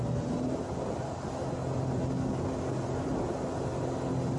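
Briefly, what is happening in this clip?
Boat motor running steadily at an even pitch, a low hum.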